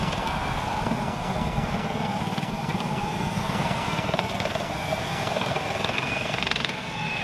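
M1 Abrams tank on the move: its gas-turbine engine runs with a high whine over a heavy, steady rumble from the drive and tracks. The whine rises slightly in pitch toward the end, then breaks off.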